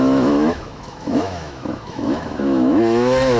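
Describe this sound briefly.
Dirt bike engine revving hard in repeated throttle bursts, rising in pitch with each pull and dropping as the throttle closes.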